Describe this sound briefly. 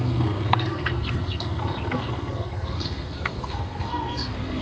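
Ducklings peeping, many short high chirps scattered throughout, over a steady low rumble.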